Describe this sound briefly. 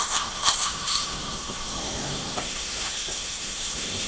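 Steady hiss of dental suction running.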